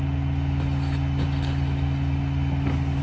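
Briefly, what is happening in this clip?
Rear-loader garbage truck's engine idling steadily.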